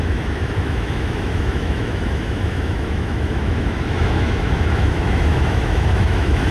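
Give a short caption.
Heavy surf pounding the shore, swelling and easing as the waves break, over a low rumble of strong wind buffeting the microphone. The sea is running high ahead of an approaching typhoon.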